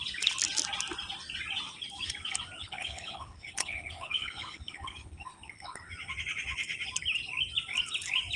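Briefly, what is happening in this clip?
Cast net being handled and shaken by hand over dry ground to free small fish and shrimp caught in it. The nylon mesh rustles, dry leaves crunch, and the lead sinkers knock together in scattered sharp clicks.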